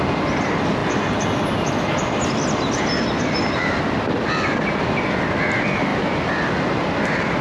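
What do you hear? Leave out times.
Birds calling on and off, with caw-like calls, over a steady hum of outdoor city background noise.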